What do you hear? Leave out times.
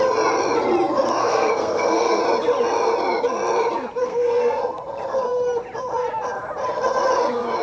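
A troop of mantled howler monkeys howling in a loud, continuous chorus of overlapping calls. It is thought to be a territorial exchange with another troop nearby.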